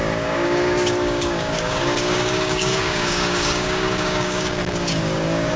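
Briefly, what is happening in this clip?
BMW M4's twin-turbo straight-six running steadily at speed.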